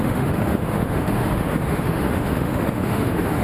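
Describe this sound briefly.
Small fishing boat running on plane: a steady motor drone and rushing water under the hull, mixed with wind buffeting the microphone.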